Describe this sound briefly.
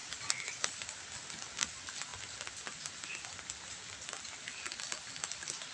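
Light drizzle falling steadily: an even hiss of rain with frequent sharp drips as drops hit the wet ground and leaves close by.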